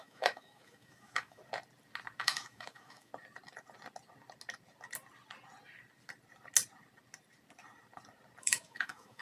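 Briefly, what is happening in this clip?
Close-up crunching of brittle white chalk-like sticks being bitten and chewed: irregular sharp cracks and crunches.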